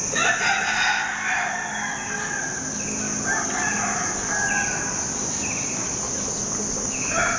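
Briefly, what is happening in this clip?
Chickens clucking and crowing, over a steady high-pitched drone.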